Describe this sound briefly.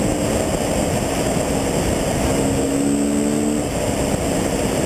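Husqvarna TE 250's single-cylinder four-stroke engine running under way, its pitch rising and falling with the throttle and gear changes.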